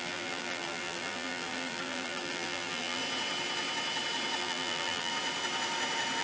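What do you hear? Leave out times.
Bandsaw running with a steady whine.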